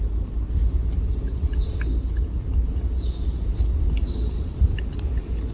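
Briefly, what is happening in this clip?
A cat licking and mouthing an emptied plastic squeeze-tube of lickable cat treat, making small wet clicking licks at an irregular pace. A steady low rumble runs underneath.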